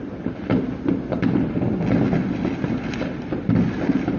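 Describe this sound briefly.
Fireworks display, with many shells bursting at once: a dense, unbroken run of bangs and crackling.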